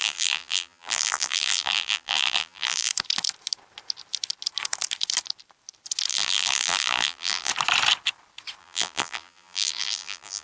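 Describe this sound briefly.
A grey squirrel scrabbling right against the camera and its microphone: irregular scratching and crackling clicks.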